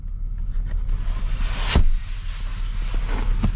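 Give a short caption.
A 1994 Lexus ES300 with a V6 engine driving, heard as a steady low drone of engine and road. Scattered clicks and knocks run through it.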